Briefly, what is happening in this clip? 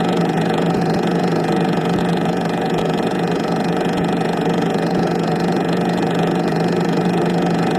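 Steady hiss with a constant low hum, unchanged throughout: the background noise of a silent 8mm cine film transfer, with no sound of the train itself.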